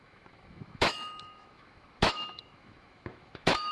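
Three pistol shots, the first about a second in and the others about a second and a half apart, each followed at once by the ringing clang of a struck steel plate target.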